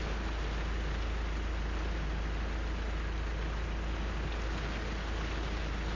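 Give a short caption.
Heavy rain falling steadily, heard from inside a vehicle, with an engine running low underneath.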